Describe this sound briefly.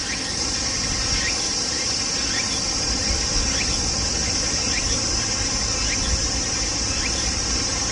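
Cicadas singing: a steady, high-pitched drone with faint repeated chirps under it and a low rumble beneath.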